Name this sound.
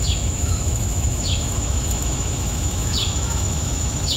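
insects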